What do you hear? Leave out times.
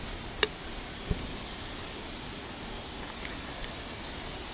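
Wind rumbling and buffeting on the action camera's microphone, a steady noise heaviest in the low end.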